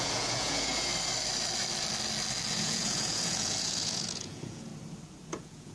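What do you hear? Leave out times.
Lima OO-gauge Class 47 model locomotive running along the track, its electric motor whirring and its wheels rumbling on the rails.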